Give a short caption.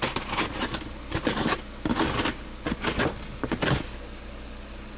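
A cardboard shipping box being opened and unpacked by hand: irregular rustles, scrapes and knocks.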